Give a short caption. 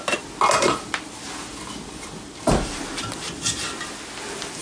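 Glass jars of broth being handled: white plastic lids put on and the jars lifted and moved, giving scattered knocks and light clatter.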